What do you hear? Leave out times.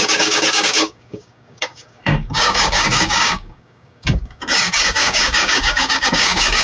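Hand sanding with a small finger sander whose sandpaper is nearly worn out, rubbed along the edges of a painted wooden sign to distress them. Runs of quick back-and-forth scraping strokes.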